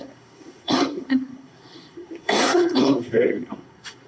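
A person coughing twice, once about a second in and again, louder and longer, at about two and a half seconds.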